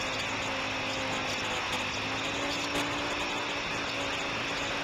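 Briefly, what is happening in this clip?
Motorcycle engine running hard at track speed, heard from an onboard camera with wind rushing over the microphone.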